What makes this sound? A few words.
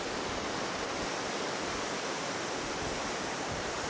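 ocean surf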